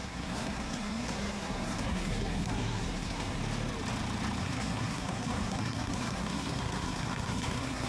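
Jeep rock crawler's engine running at low, steady revs as it crawls over boulders, growing a little louder about half a second in.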